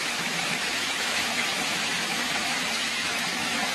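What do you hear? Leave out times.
Falling water splashing in a steady, even rush.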